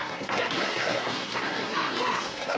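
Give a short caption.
Indistinct chatter of a room full of children, with scattered knocks and thumps of feet and wooden desks.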